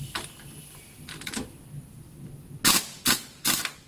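Pneumatic impact wrench on a strut mount's top nut, fired in three short blips about 0.4 s apart, after a couple of lighter clicks. This is the wrench hammering the front strut's top nut loose.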